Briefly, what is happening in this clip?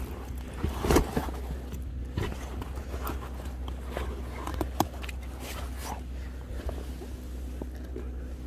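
Scattered knocks and clicks of footsteps and handling on loose stones.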